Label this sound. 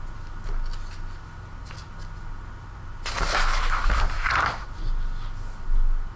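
paper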